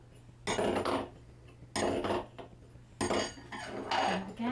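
Four sharp metallic clinking strikes, about one a second, each ringing briefly before dying away.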